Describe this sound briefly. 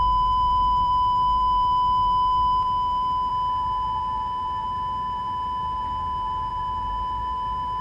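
Patient monitor's flatline alarm: one continuous high beep without a break, the sign that the heart has stopped.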